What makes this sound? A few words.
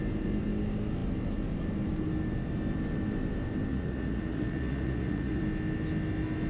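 jet engine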